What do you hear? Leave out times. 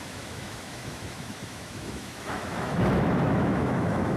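Heavy thunderstorm rain hissing steadily.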